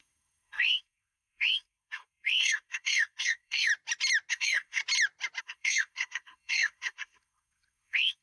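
Grey francolin calling: three separate sharp rising whistles, then a fast run of repeated ringing calls lasting several seconds, and one more rising whistle near the end.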